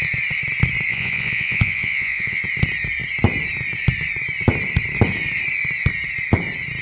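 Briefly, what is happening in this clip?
Fireworks: a dense chorus of whistling fireworks over crackling.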